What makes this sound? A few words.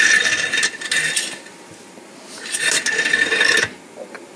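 primer pocket swager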